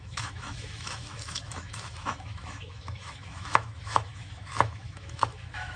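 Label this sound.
knife chopping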